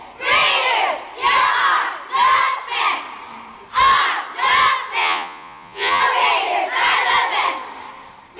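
A group of young girls shouting and cheering together in loud bursts, about one a second.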